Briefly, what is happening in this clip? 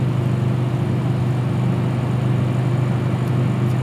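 A steady low mechanical hum that holds unchanged throughout, from a running motor.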